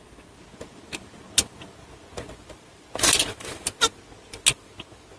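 Irregular sharp clicks of a small hand tool and screws against the throttle body as a throttle position sensor is fitted, with a short clattering rattle about three seconds in.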